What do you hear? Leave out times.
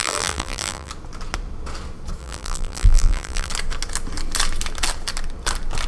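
Foil wrappers of Panini Prizm basketball card packs being torn open and crinkled by hand, in irregular crackling, tearing strokes.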